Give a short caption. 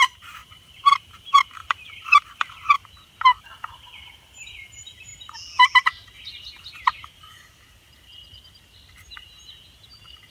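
Turkey calling.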